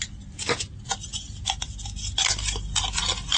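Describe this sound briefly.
Plastic camcorder accessories, a lens hood and small parts, being handled and fitted together: a run of small clicks, taps and scrapes.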